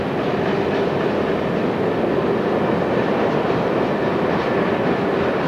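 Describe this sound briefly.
Freight train cars rolling past: steady wheel-on-rail noise that holds even throughout.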